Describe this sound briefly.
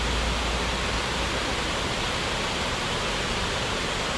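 Rushing, falling water, a steady dense hiss without a break.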